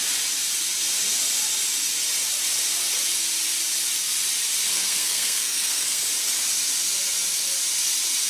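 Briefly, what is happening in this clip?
Laser cutting machine cutting metal plate: a steady, loud hiss of the assist-gas jet blasting through the cutting nozzle into the kerf.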